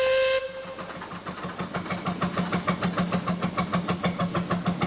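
A narrowboat's diesel engine running with a fast, even chugging beat. A steady whistle-like note cuts off about half a second in, just as the engine beat takes over.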